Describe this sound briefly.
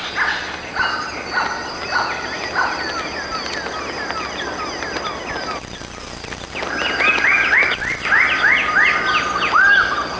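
Lesser birds of paradise calling at their display tree.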